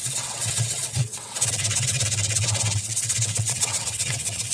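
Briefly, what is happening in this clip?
A rusty chrome-plated steel bicycle rim being scrubbed by hand to take the rust off.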